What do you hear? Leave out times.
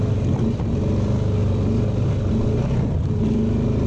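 Off-road vehicle engine running steadily at an even, unchanging pitch.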